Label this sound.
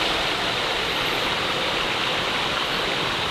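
waterfall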